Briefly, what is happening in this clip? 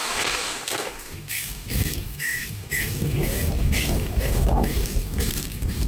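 Rustling, crinkling and handling noises as camp bedding is laid out (spruce boughs, a reflective blanket and an inflatable sleeping pad), with footsteps and many small clicks and knocks.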